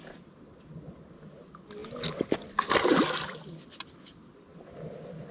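Water splashing at the bank's edge, a burst of splashes about two to three and a half seconds in, as a hooked fish is played toward a landing net.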